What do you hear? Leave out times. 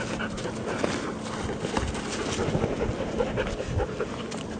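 Alaskan malamute panting, faint and quick.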